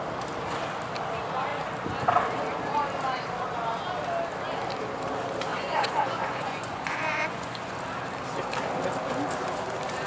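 Indistinct distant voices of people around an outdoor arena, with a horse's hoofbeats as it trots on sand footing.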